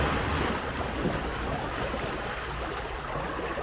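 Outboard motor of a small open boat throttled back as the boat slows, the running noise dropping in the first second to a low, steady hum with water washing along the hull.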